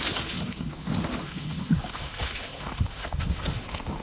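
Wind rumbling on the microphone over water, with scattered knocks and one sharper thump about two seconds in.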